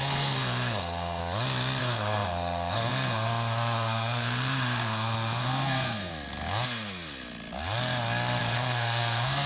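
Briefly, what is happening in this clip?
Two-stroke chainsaw cutting into a birch, its engine running at high revs and dropping back toward idle several times before climbing again.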